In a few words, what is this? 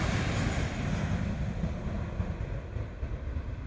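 jet airliner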